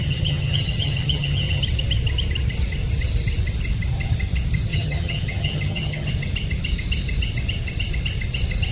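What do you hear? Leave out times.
Insects chirping in the swamp grass.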